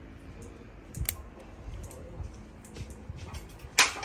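Bonsai pruning scissors snipping thin twigs: a few sharp clicks now and then, with a louder cluster of snips about four seconds in.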